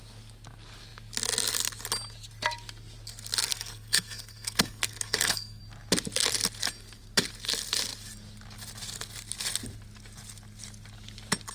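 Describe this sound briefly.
Irregular clinks, taps and crinkling from kitchen utensils and ingredients being handled during food preparation, over a steady low hum.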